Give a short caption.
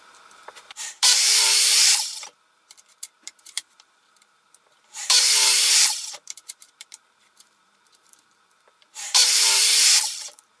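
Circular saw on a slide guide cross-cutting small pine blocks.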